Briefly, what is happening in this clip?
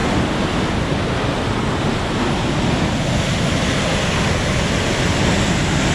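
Floodgate release water rushing and churning through a dam's concrete spillway channel: a loud, steady rushing that never lets up.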